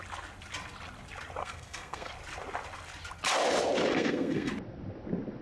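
A single shotgun blast about three seconds in, dying away over about a second.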